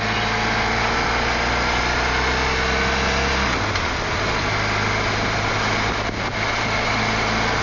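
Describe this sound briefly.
Motorcycle engine running under way.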